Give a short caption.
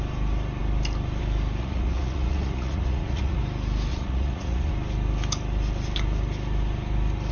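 A steady low hum with a few faint, short clicks scattered through it from a plate as the last of a meal is eaten.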